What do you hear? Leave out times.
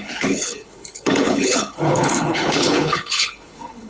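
Steel spatula stirring and scraping vermicelli upma in a metal kadai: a short spell of scraping.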